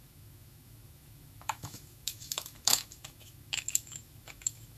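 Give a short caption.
Scattered light clicks and taps of small plastic items being handled: gel tubes and caps knocking against each other and the plastic tray.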